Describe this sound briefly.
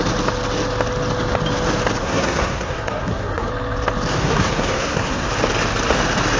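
Truck-mounted concrete pump running steadily as concrete is pumped through the boom hose into insulated concrete forms, with many scattered sharp knocks and taps throughout.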